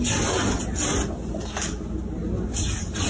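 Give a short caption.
Painter's tape being peeled off window glass in several short, faint pulls.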